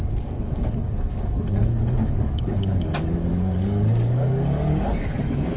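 Rally car engine heard from inside the cabin, running hard under acceleration. Its note climbs in pitch twice with a drop in between, over a constant rumble of road and wind noise. A few sharp clicks come about three seconds in.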